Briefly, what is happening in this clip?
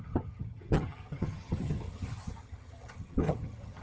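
Irregular knocks, clicks and bumps of someone moving about inside a cramped metal aircraft cockpit: footsteps on the floor and contact with the fittings.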